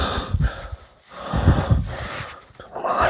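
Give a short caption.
A man breathing heavily close to the microphone, about four long, noisy breaths with short pauses between them.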